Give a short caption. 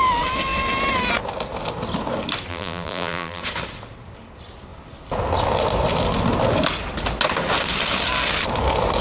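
Skateboard wheels rolling over pavement, broken by several sharp clacks of the board popping and landing.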